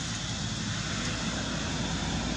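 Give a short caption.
Steady outdoor ambience of hiss and low rumble, with no distinct calls.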